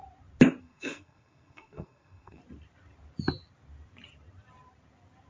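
A few scattered sharp clicks and knocks, the loudest about half a second in, with a brief faint squeak near the start.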